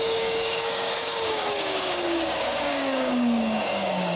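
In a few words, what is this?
plunge saw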